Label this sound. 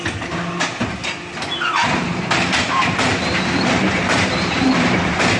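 brick machine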